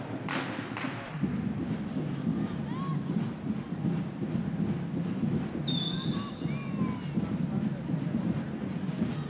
Soundscapes > Urban
Sant Joan, Summer Solstice in Barcelona, June 2023
This is a recording of Sant Joan day in Barcelona (June 2023), which reminded me of Chaharshanbe Souri, the Iranian fire-jumping tradition. These traditions are almost identical to each other. Listening to the new home.
Iran, Fireworks, Solstice, Barcelona, Chaharshanbeh-Souri, Diasporic, Catalunya